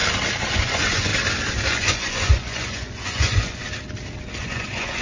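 Thin plastic carrier bag rustling and crinkling as it is handled and opened, with a few soft low knocks around the middle.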